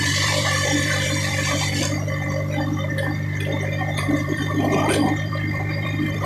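Steady engine hum and road noise heard inside a moving vehicle's cabin, with a couple of light knocks or rattles.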